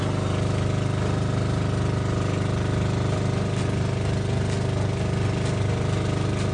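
Engine of a motorized outrigger boat (bangka) running steadily at an even speed.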